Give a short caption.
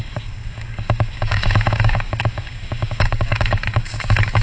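2018 Trek Slash 9.8 29er full-suspension mountain bike descending rough dirt singletrack at speed: constant rattling and clattering of the bike and tyres over rocks and ruts, with wind buffeting the microphone as a low rumble.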